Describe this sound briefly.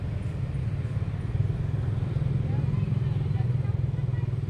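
Street ambience: a steady low rumble of motorbike and other road traffic, with indistinct chatter of people nearby.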